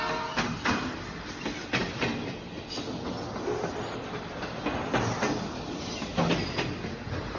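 Train horn cutting off about half a second in, then a train running along the track with irregular wheel clacks over rail joints on top of a steady rumble.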